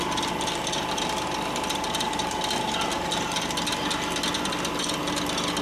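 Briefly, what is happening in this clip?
Film projector running.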